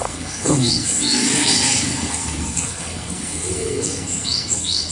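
A bird calling with short, high chirps that sweep downward, two about half a second in and a quick run of four near the end, over faint rustling.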